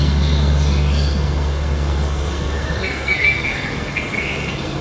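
Woodland ambience: faint songbirds calling and singing, with a warbling phrase about three seconds in, over a low steady hum that fades toward the end.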